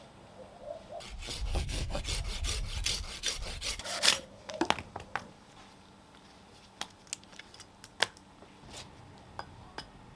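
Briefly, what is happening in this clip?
A hatchet hewing a split nectarine billet on a wooden chopping block.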